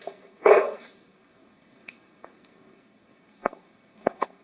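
Hand work on a turbo oil return line's AN fitting with a wrench: a short burst of handling noise about a second in, then three sharp metal clicks near the end as the wrench goes onto the fitting.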